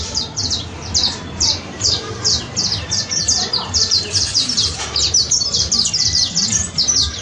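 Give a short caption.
Saffron finch (Sicalis flaveola) singing.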